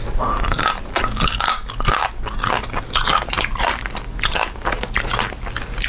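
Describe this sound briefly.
Close-up crunching, biting and chewing on small cooked crabs, with many irregular sharp cracks of shell breaking between the teeth and fingers.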